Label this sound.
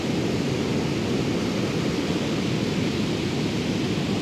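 surf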